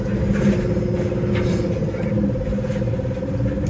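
Farm loader's engine running steadily under load, heard from inside the cab, with a constant drone and low rumble.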